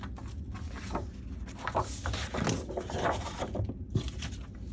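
Magazine paper rustling and crinkling as it is handled, with a few light clicks and knocks.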